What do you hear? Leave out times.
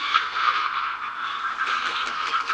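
A large flock of greylag geese honking, many calls overlapping without a break.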